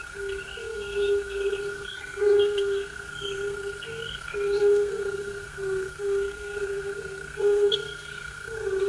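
Evening lakeside ambience of frogs calling: short, repeated low notes one or two a second, with scattered higher chirps and a steady high tone underneath.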